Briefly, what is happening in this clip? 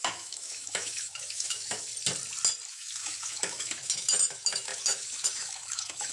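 Tap water running into a steel bowl in a kitchen sink as a hand rinses it, with clinks of metal on metal.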